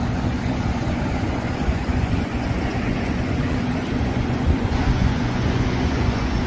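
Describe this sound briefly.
Street ambience beside a road: steady low traffic noise with wind buffeting the microphone, and a steady low hum under it.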